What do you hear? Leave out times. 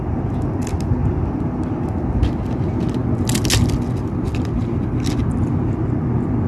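Crisp crunching of battered, deep-fried bitter gourd leaves.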